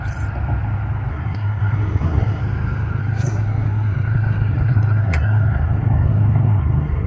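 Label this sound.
road traffic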